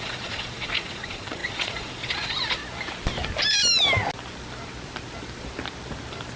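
A newborn kitten gives one loud, high mew about three and a half seconds in, falling in pitch. A sharp click comes just before it, and fainter small clicks and squeaks come earlier.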